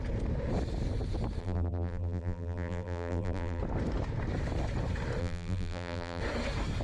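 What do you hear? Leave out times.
Wind rushing over the camera microphone, mixed with the tyres of a mountain bike rolling fast down a dry dirt trail.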